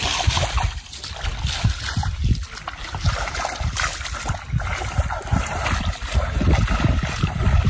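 Bare feet sloshing and splashing through shallow, ankle-deep floodwater over grass, in uneven steps, with a low rumble underneath.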